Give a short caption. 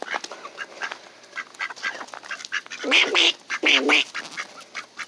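Mallard ducks quacking.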